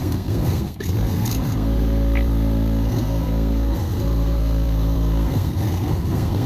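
Kioti CK2610 compact tractor's three-cylinder diesel engine running, pulling harder and steadier for about four seconds from about one and a half seconds in, as the tractor is worked out of deep mud.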